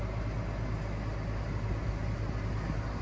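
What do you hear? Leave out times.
Steady engine drone of farm machinery heard from inside a grain truck's cab as a Case IH combine works alongside to unload corn into the truck.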